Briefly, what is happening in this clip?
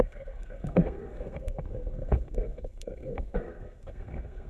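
Underwater noise picked up by a camera held below the sea surface: a muffled, uneven low rumble of moving water with scattered clicks and knocks.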